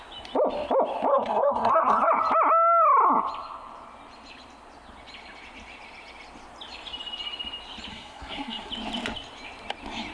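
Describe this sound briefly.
Hand-blown barred owl locator call used to make roosted turkey gobblers shock-gobble.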